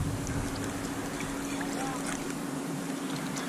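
Wind buffeting the microphone and shallow seawater moving, over a steady low hum, with a couple of faint short chirps.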